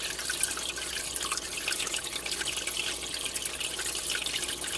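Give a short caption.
Aquarium water splashing and trickling steadily: a constant, even hiss of fine splashes with no pauses or changes.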